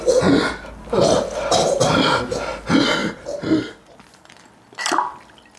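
A man's throat making a rapid series of loud belching, gagging sounds, without words, for about four seconds, then falling quiet. A single short sound falling in pitch comes about four and a half seconds in.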